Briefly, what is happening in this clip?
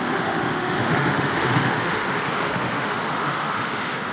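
A CAF Urbos 100 tram running away into the distance under a steady rush of wind and street noise.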